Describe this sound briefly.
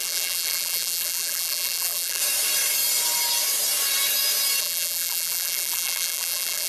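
Band saw cutting lengthwise through a frozen tuna loin, its blade making a steady, high-pitched screech with many whining tones as it runs through the frozen flesh.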